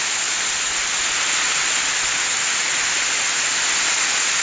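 Heavy tropical rain falling steadily, a constant hiss with no breaks.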